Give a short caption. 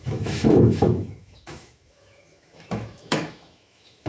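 Hammer blows nailing a cut plastic drum panel onto a boat's wooden frame.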